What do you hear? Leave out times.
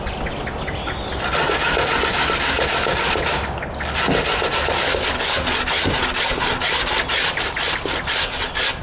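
Raw potatoes grated by hand on a metal grater into a stainless steel bowl.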